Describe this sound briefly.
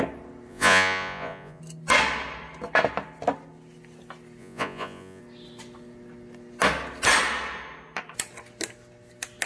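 Hammer blows on steel, about twenty sharp strikes with short ringing decays at an uneven pace, as new U-joints are knocked into a 2003 Toyota Tundra driveshaft yoke.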